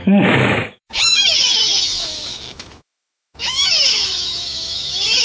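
A hippopotamus gives a short, loud, low grunt, then a spotted deer makes two long whining calls, each starting high and sliding down in pitch, the second wavering up and down near its end.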